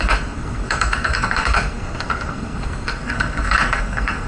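Computer keyboard typing: several short bursts of quick keystrokes with brief pauses between them.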